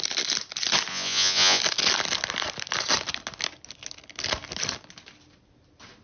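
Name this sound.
card pack wrapper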